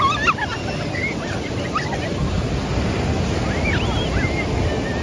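Ocean surf washing onto a sandy beach, with wind on the microphone. A few short high cries rise and fall over it, the loudest right at the start.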